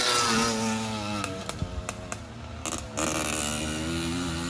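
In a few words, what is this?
moped engine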